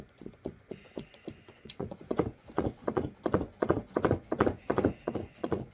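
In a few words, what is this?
screwdriver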